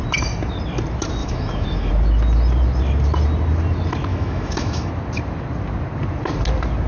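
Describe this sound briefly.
Tennis rally on a hard court: sharp pops of the racket striking the ball.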